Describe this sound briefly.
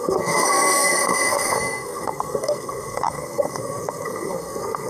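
Scuba diver's breathing through a regulator underwater.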